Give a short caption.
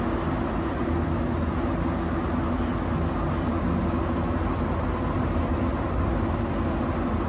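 Rubber-tyred Montreal metro train running at steady speed, heard from inside the car: an even rumble with a low steady hum over it.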